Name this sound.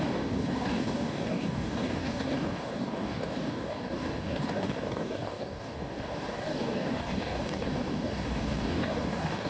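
freight train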